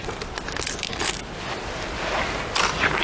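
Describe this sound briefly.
Crinkling and rustling of a foil MRE food pouch being handled and opened.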